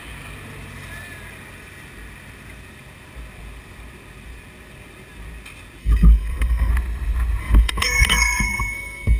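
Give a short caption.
Bicycle-mounted camera shaking and rattling as the bike rolls over rough paving.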